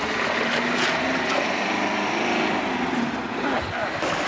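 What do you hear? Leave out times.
Wind buffeting the microphone in gusts, with scattered knocks, over the running motor of a small patrol boat crossing the harbour.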